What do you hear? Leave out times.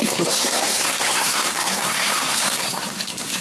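Water sloshing, splashing and trickling as a fine mesh net is gathered up through shallow swamp water, with small fish splashing in the net's pocket.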